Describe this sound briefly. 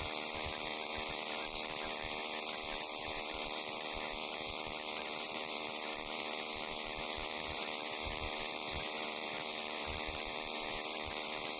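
Steady, unchanging electrical mains hum with many evenly spaced overtones, and a faint high whine and hiss above it.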